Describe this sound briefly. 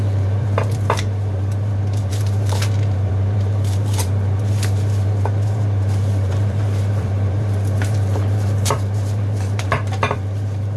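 Scattered clinks and knocks of hard objects being handled, like dishes and cutlery, over a steady low hum.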